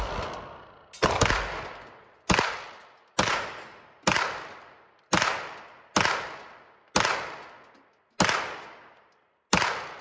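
Handgun fired ten times, roughly one shot a second, each loud crack followed by a long echoing decay off the walls of an indoor shooting range.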